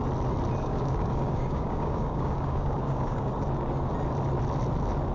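Steady road and engine noise of a car driving at highway speed, heard from inside its cabin, with a constant low drone underneath.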